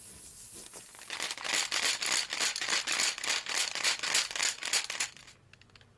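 Colored pencils rattled in a plastic cup: a rapid run of rattling strokes, about four a second, starting about a second in and stopping shortly before the end.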